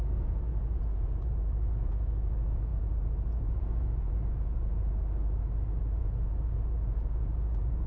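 Steady low drone inside the cab of a MAN TGX truck cruising at constant motorway speed: engine and tyre-on-road noise, with no change in pitch or level.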